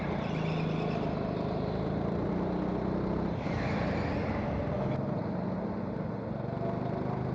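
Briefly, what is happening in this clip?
Racing go-kart's engine heard on board at race pace, its revs rising and falling through the corners, with other karts running close by.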